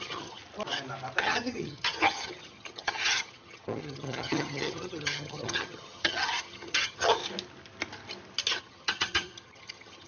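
A metal spatula stirring and scraping thick beef and potato curry in a large metal pot. The wet scrapes come irregularly, with occasional sharp knocks of metal on the pot.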